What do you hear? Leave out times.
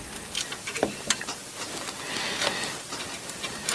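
Irregular light clicks and ticks of small metal screws, nuts and washers being handled and fastened on a 3D printer's aluminum frame.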